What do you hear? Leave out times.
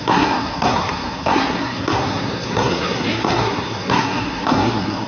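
Tennis rackets hitting a ball back and forth in a fast volley exchange, each strike sharp with a short echo off the hall.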